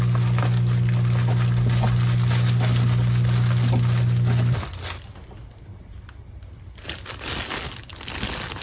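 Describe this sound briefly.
Clear disposable plastic gloves crinkling and rustling in irregular bursts as gloved hands roll rice into fried tofu skins.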